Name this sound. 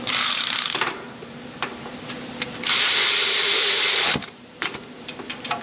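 power ratchet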